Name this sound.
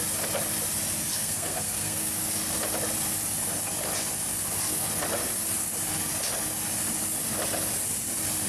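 spray gun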